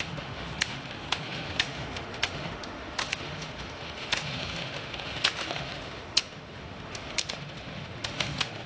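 Skate roller skis rolling on asphalt with a steady whir, and frequent sharp, irregular clicks of ski-pole tips striking the road as several skiers skate past.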